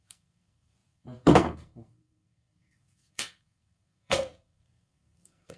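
Handling noise from a tin-snips job: a loud thunk about a second in, then two sharper knocks about a second apart, with a few faint ticks between.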